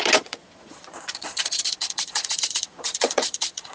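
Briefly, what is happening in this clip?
Hand trigger spray bottle squirting degreaser over and over onto a metal honeycomb laser bed in a plastic tote, a short hiss with each pull of the trigger.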